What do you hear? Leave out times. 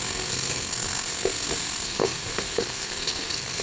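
Outdoor insect chorus of crickets: a steady pulsing chirp and a continuous high trill.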